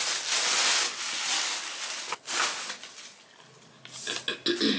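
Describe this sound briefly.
Packaging being handled during an unboxing.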